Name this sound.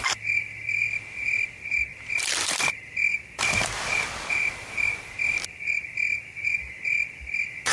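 cricket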